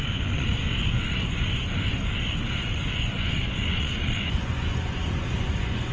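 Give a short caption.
A steady chorus of frogs croaking, heard over a low background rumble.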